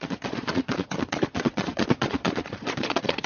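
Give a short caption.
A Honda CB 125 E's roller drive chain being shaken in petrol inside a plastic drink bottle: a fast, loud clatter of metal links against the bottle walls as the petrol washes off the grime.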